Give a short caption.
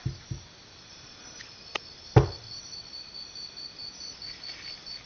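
Hammer driving a wooden wedge into the top of an axe handle seated in the axe head's eye.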